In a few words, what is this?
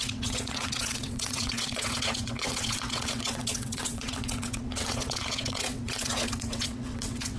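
booster pack wrapper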